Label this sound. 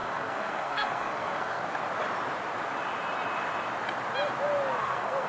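waterbird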